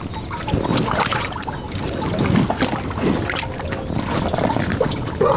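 Water trickling and dribbling with small irregular splashes, with a brief louder sound about five seconds in.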